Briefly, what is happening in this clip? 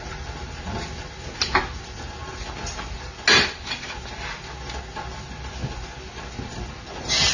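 A few sharp clicks of metal tongs while steaks are handled on a plate.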